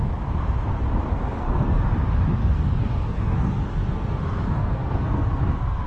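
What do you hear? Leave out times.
Outdoor city ambience: a steady low rumble of distant traffic, with wind buffeting the microphone of an action camera.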